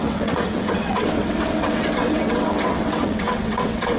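A meat chopper scraping and tapping irregularly against a skillet as browning breakfast sausage is stirred and broken up, over faint sizzling and a steady low hum.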